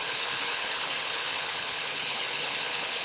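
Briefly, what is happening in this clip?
Cuttronix CM-10S3 single-phase 230 V, 3.0 kW core drill motor running steadily under load, turning a 200 mm core bit as it cuts: an unbroken motor whine with a strong high hiss.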